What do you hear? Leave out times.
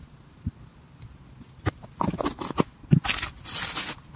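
A table knife tapping and scraping on a slice of toast, soft low knocks.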